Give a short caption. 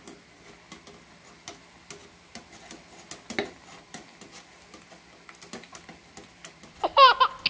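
Tofu deep-frying in oil in a small metal pot, sizzling steadily, with clicks and scrapes of a metal spatula and strainer against the pot.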